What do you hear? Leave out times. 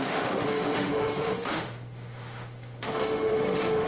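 Plastic clicks, knocks and rubbing as the front panel of an Epson R2000 printer is worked into place and snapped onto the printer body.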